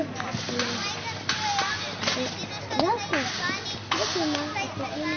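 Young children shouting and calling to each other while playing football, with several short rushes of noise among the voices.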